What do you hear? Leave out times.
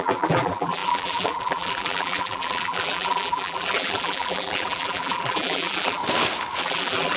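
Clear plastic wrapping crinkling and rustling as a plastic-wrapped goggle case is pulled from its cardboard box and handled.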